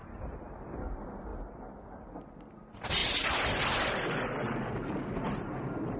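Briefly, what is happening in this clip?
Thunder: a low rumble fading away.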